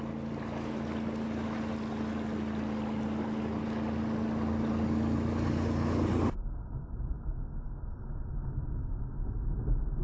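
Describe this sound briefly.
An engine drones at a steady pitch, growing gradually louder.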